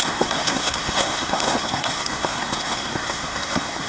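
Footsteps on sand, irregular soft taps that fade slightly as the walkers move away, with one sharper click about halfway through.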